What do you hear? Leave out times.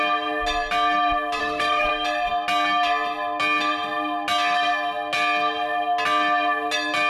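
Bronze church bells swinging in a wooden belfry and ringing together, heard up close. Their clappers strike in a steady, overlapping rhythm, over a long ringing hum that never dies away between strokes.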